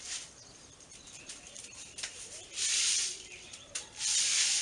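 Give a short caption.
A bundle broom sweeping a tiled floor.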